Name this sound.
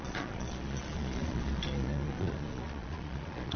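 utensil clinks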